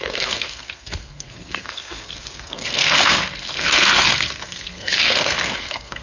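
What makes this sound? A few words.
cleanser paste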